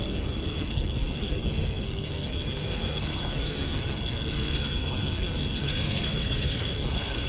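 Shimano Stradic CI4+ 1000 spinning reel's drag clicking rapidly as a hooked trevally runs and strips line, the clicking growing louder about two-thirds of the way in. A low rumble of wind runs beneath it.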